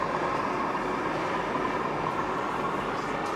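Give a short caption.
O gauge model diesel railcar pulling out of the station and running away along the track.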